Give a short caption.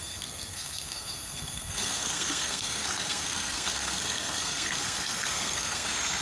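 Outdoor rice-field ambience: steady, high insect trilling over a constant rushing hiss.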